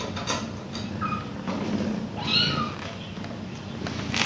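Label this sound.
kitten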